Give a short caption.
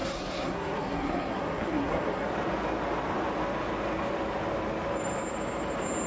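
Articulated city bus running steadily as it rolls slowly past at close range.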